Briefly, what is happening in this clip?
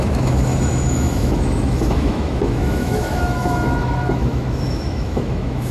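Class 37 diesel locomotive, with its English Electric V12 engine running, hauling coaches past with a steady low rumble. Several short high-pitched wheel squeals come through over it.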